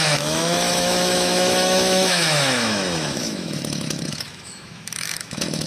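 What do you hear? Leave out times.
Small two-stroke engines of used Kioritz/Echo brushcutters pull-started and revved.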